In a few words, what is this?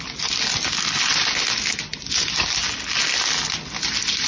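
slime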